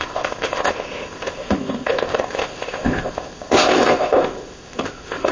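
Plastic toy blaster being handled, with light clicks and knocks. A louder sudden clatter comes about three and a half seconds in.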